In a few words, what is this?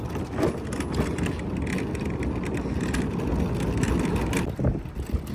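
road traffic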